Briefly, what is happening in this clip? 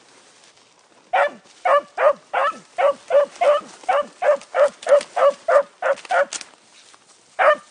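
Beagle baying on a rabbit's track.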